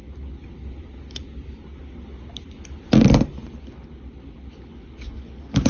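Hands working thin silver-plated copper wire around a pendant frame: faint small clicks of wire and tools, and two short, loud rustling bursts, about three and five and a half seconds in.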